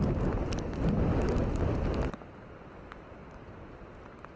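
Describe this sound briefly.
Typhoon winds gusting hard and buffeting the microphone, with rain pelting down.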